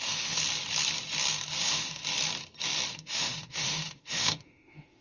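Hand ratchet wrench clicking in repeated short strokes, about two a second, as the bolts on a skid-steer's hydraulic control actuator are run in and tightened; the clicking stops about four and a half seconds in.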